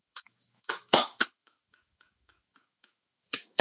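Scattered hand claps from a few people, heard over a video call as separate sharp claps with gaps of silence between them rather than a full round of applause. The loudest claps come about a second in and again near the end.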